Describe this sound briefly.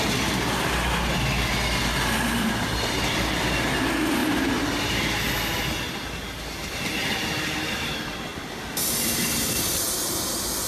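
CrossCountry diesel train running past along the platform.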